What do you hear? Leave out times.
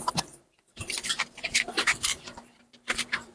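Electric arc welding on a Yamaha DT125's rear frame.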